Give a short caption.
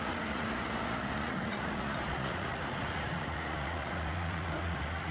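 John Deere tractor engine running under load while pushing up grass silage on the clamp.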